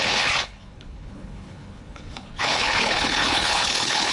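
A cordless reciprocating saw with a short metal-cutting blade cutting through a thin 40 mm plastic pipe. It runs, stops about half a second in, then runs again from about two and a half seconds in.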